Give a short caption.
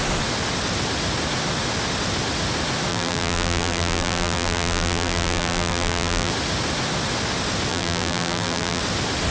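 Pink noise test signal playing steadily.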